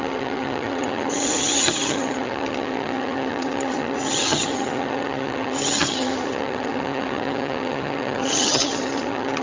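Corded electric drill with a small bit running at steady speed while drilling pilot holes through a fiberglass duckbill spoiler on the car's trunk lid. Four times, about every two seconds, a harsh high-pitched grinding rises over the motor's whine as the bit bites into the material.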